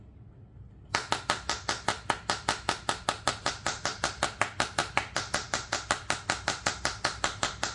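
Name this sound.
tapping on glass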